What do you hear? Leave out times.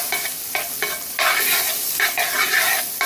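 Butter sizzling as it melts in a metal pot, with a wooden spoon scraping and knocking against the pot as it stirs.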